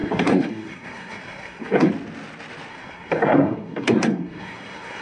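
Plastic rustling of a disposable apron and long veterinary glove, with clicks and clinks from a greasy roller chain being handled, in four or five short bursts.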